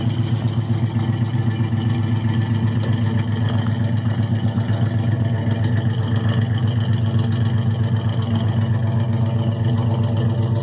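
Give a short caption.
Old Chevrolet pickup truck's engine running steadily at idle, a continuous low, even hum with no change in speed.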